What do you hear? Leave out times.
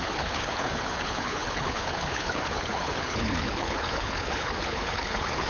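Steady outdoor riverbank ambience: an even rushing hiss like flowing water.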